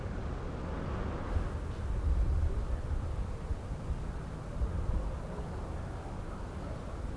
Outside evening ambience: crickets, dogs barking, evening light breeze, doors creaking open in the distance. OWI. Recorded with a Rode Ntg-2 dynamic microphone and Zoom H6 recorder. Post processed to take away excess gain noise. Recorded in the Vorna Valley neighborhood.